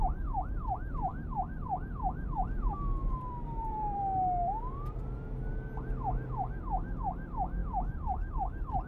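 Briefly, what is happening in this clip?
Police siren alternating between its wail and yelp.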